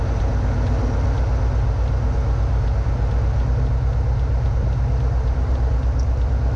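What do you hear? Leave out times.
Heavy diesel engine running steadily: a loud, even, low drone.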